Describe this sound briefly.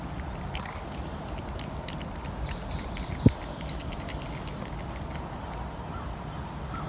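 A cat eating caviar, with faint scattered clicks of chewing and licking over a low steady rumble.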